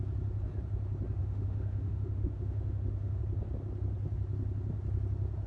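Boat's engine running steadily, a low drone heard from on board while the boat moves across the water.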